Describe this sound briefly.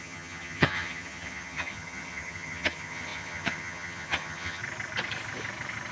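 Hoes chopping into wet clay soil.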